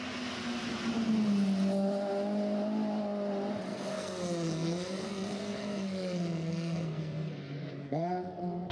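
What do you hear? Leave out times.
Race car engine at high revs, its pitch climbing and dropping again and again through gear changes and lifts off the throttle.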